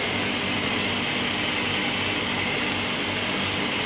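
Flour-and-egg-coated chicken nuggets frying in hot oil in a frying pan: a steady, faint sizzle, with a couple of small pops.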